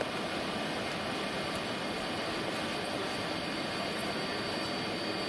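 Steady jet engine and airflow noise inside the passenger cabin of a Tupolev Tu-204 airliner on descent, with a thin, steady high whine over it.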